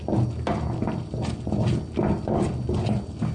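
Wooden spoon stirring a thick cornmeal-and-cheese mixture in a copper pan, with irregular knocks and scrapes of the spoon against the pan. The loudest knocks come a little past halfway.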